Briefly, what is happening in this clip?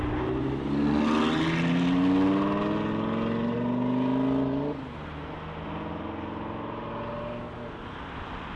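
Audi R8 Spyder accelerating hard past and away.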